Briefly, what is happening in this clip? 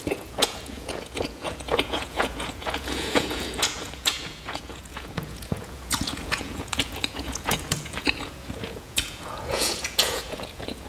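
Close-miked eating: a person chewing pork and rice with many rapid wet smacks and clicks, along with the squish of rice being mixed into curry gravy by hand.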